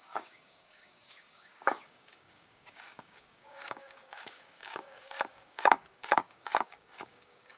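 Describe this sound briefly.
Kitchen knife chopping green chillies and tomatoes on a wooden cutting board.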